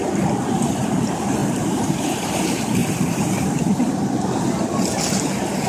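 Steady low rumble of a docked passenger ferry with harbour water churning and slapping against the quay wall, mixed with some wind on the microphone.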